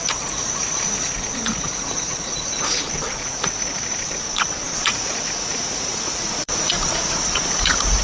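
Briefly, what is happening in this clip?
Mouth sounds of eating grilled snails: sharp lip smacks and chewing clicks at irregular intervals. Behind them runs a steady high-pitched insect drone.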